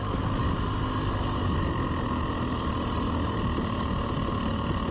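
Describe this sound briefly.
Dirt bike engine running at a fairly steady speed under way on a trail.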